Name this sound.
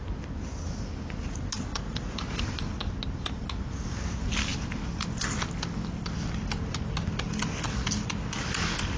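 cat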